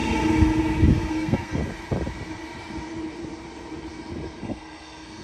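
Electric double-deck suburban train running out past the platform. Its wheels clack over the rail joints as the last carriages go by, about one and a half seconds in, and then its noise fades as it moves away, leaving a steady hum.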